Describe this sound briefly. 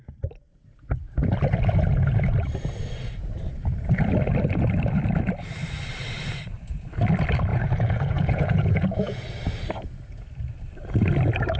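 A scuba diver breathing through a regulator underwater.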